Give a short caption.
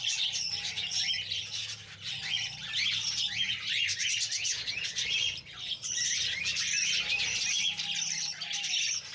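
A flock of budgerigars chattering together: a steady, dense stream of quick, high chirps and warbles, many birds calling over one another.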